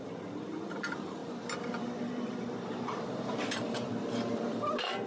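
Scattered metal clinks and knocks as a steel truck front axle beam and a perforated steel strip are shifted by hand on a steel press bed, the loudest knock about four and a half seconds in, over a low steady hum.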